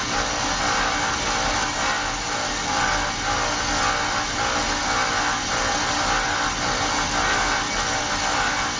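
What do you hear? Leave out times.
Small bench belt sander running with a steel lock pick held against its narrow abrasive belt, grinding the pick's edges round in a steady, unbroken grinding noise.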